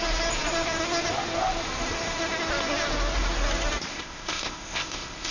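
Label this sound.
fly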